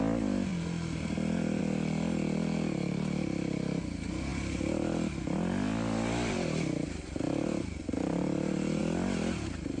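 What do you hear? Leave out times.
Dirt bike engine running on a trail ride, its revs rising and falling with the throttle.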